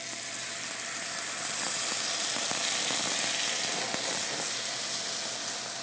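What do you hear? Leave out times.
Watery barbecue sauce hitting a hot oiled pan around a chicken breast, sizzling loudly.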